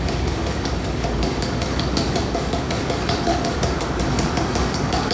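Ground coffee poured from a glass jar into the glass carafe of a Belgian syphon coffee maker: faint, irregular ticking and clinking of glass.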